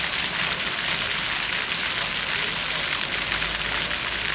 Bevkov Trg, Nova Gorica, Slovenia - Fountain in the city 01
The sound of the water of the fountain in the main square in Nova Gorica.
6 June 2017